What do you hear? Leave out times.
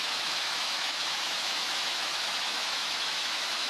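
Underground waterfall in a cave passage pouring down over rock: a loud, steady rush of falling water that does not change.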